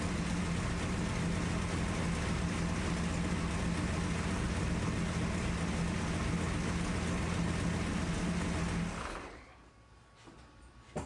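Third-generation Chevrolet Camaro engine idling steadily, then switched off about nine seconds in. A single sharp knock follows near the end.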